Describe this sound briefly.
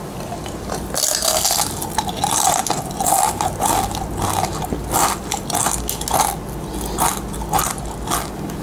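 Tortilla chips being bitten and chewed.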